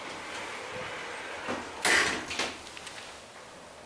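Otis 2000 elevator's sliding doors closing after a floor is selected, shutting with a loud thump about two seconds in.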